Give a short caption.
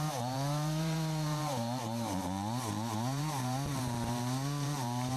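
New West 628 two-stroke chainsaw cutting through sengon wood, its engine pitch sagging under load and picking up again over and over.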